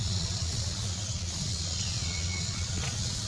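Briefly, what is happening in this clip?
Steady outdoor background: a constant high-pitched hiss over a low rumble.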